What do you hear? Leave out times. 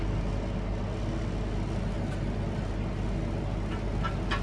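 Steady low hum of room noise.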